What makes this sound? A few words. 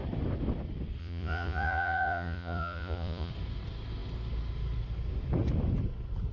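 rooster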